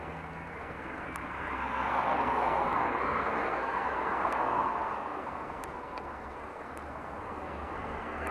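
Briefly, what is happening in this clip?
Two road vehicles passing, their tyre and engine noise swelling and fading.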